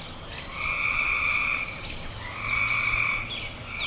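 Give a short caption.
Tree frogs calling in a chorus.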